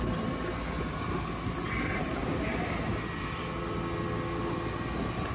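A steady engine running at idle, with a low rumble and a faint constant whine.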